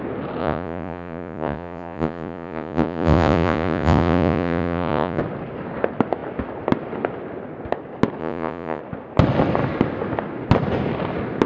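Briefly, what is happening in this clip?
Fireworks display: aerial shells bursting in an irregular series of sharp bangs over a continuous rumble and crackle.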